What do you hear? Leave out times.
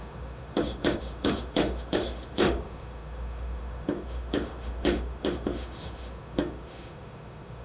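White chalk in a holder writing hanja characters and Korean on a green chalkboard: clusters of quick taps and short scratches, one per stroke.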